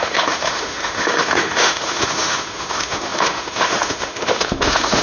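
Wrapper of a 2011 Topps Update Series trading card pack crinkling as it is handled and opened, a quick run of irregular sharp crackles.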